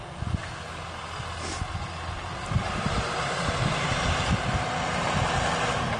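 John Deere 6930 tractor's six-cylinder diesel engine running under load while pulling a seed drill through the soil, getting louder from about halfway as it draws near. Irregular low thumps come and go throughout.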